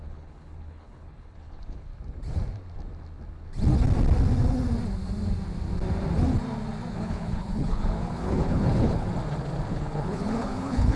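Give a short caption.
Brushless motors and propellers of a Force 1 F100 Ghost (MJX Bugs 3) quadcopter.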